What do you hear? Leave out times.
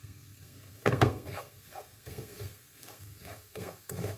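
Wooden spoon stirring and scraping coarse semolina as it toasts in a non-stick frying pan, with light taps of the spoon against the pan.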